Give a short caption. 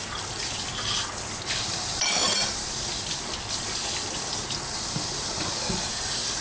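Kitchen tap running into the sink while hands rinse a glass and utensils, with a few clinks.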